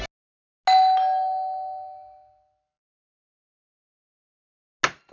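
A doorbell chime: a single ding about a second in that rings and fades over about two seconds. Near the end come a few sharp clicks as the door's bolt and latch are opened.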